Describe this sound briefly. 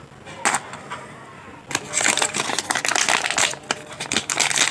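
Plastic snack wrapper of a Pure Magic Chocolush biscuit crinkling and tearing as it is worked open by hand.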